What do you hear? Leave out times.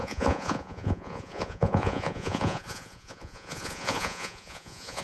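Paperboard donut boxes being opened by hand: card flaps pulled open and the paper sheets inside rustling and crinkling, with sharp snaps of card. A few light taps come first.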